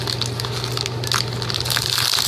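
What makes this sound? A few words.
plastic bag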